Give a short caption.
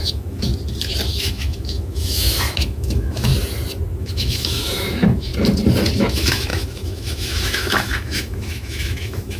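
Sheets of paper being handled, folded and creased by hand, with scattered short rustles and crinkles and a few sharp taps.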